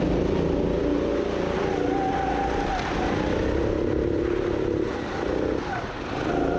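Go-kart engine heard from on board, running hard on the throttle. In the second half the revs drop and pick back up several times as the kart slows into corners and accelerates out.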